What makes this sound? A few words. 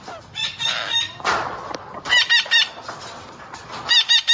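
parrot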